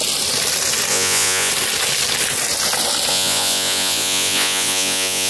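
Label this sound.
falling water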